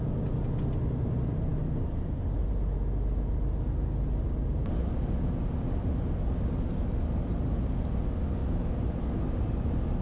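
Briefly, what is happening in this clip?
Renault Trucks T-range lorry heard from inside the cab while driving: steady diesel engine and road rumble.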